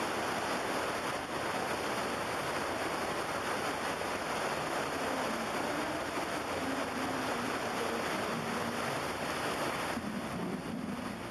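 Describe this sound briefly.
Heavy streams of water gushing down from a roof into a flooded stone courtyard: a loud, steady rush of falling water. The water is pouring out of roof drains that had been blocked and were just opened.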